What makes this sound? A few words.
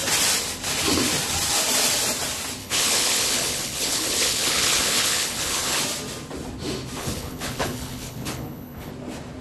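household noises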